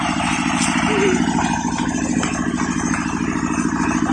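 An engine idling steadily with a low, even chugging throb.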